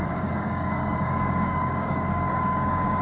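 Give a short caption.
John Deere utility tractor's diesel engine running under load as it pulls a rear box blade.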